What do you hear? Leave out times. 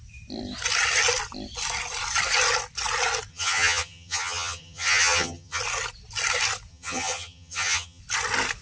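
Cow being milked by hand.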